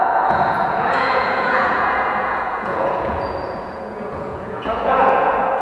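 A volleyball being struck during play, with dull thuds ringing in a gym hall while players' voices call out.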